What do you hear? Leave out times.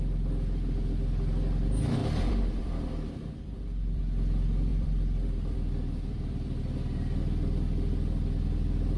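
2009 Toyota Camry's 3.5-litre V6 running, heard from inside the cabin.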